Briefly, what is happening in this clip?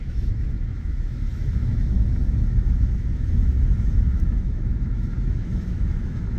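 Ford F-150 pickup driving on a dirt road, heard from inside the cab: a steady low rumble of engine and tyres on the dirt.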